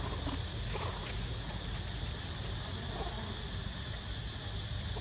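A steady, high-pitched insect drone, with a low rumble underneath.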